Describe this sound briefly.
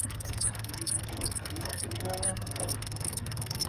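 Conventional fishing reel being cranked to bring in a hooked lake trout.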